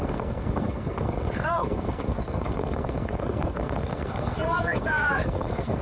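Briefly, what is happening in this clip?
Wind buffeting a microphone held out of a moving truck's window, over the rumble of the truck on the road.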